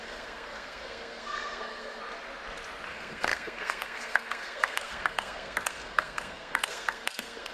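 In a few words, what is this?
table tennis ball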